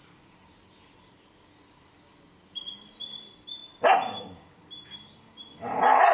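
Two loud animal calls, dog-like in character: a sudden sharp one about three and a half seconds in that drops in pitch, and a longer wavering one lasting about a second, starting around five and a half seconds in. Faint high chirps come between them.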